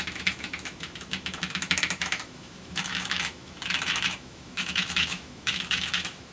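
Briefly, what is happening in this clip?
Mechanical keyboard typing.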